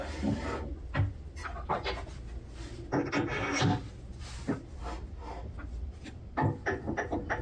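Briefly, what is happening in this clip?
Handling sounds at a wood lathe: a square wooden block is pushed and worked onto a steel spindle in a collet chuck, with scattered clicks, knocks and rubs. There are short scrapes as the metal tailstock and tool rest are slid along the lathe bed.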